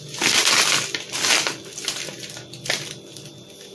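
Plastic packaging of a one-kilogram bag of frozen crab sticks crinkling as it is handled and turned over, loudest in the first two seconds, with a short rustle again near three seconds.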